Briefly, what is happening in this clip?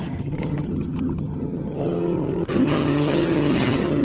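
Engine of an off-road racing machine revving up and down over and over as the rider works the throttle and shifts through rough terrain.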